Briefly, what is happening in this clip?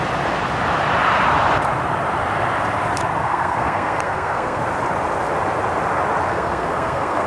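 Steady rushing noise of riding a bicycle.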